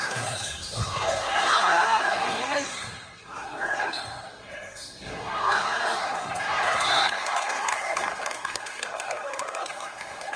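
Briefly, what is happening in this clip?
Volleyball rally in an echoing gym: players and spectators shouting and calling out over one another, with thuds of the ball being struck and hitting the floor.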